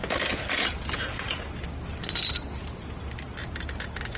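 Hand tools working on metal on an ATV engine while the stator cover bolts are loosened: a quick run of clicks and rattles in the first second, then scattered light clicks and a short ringing metal clink.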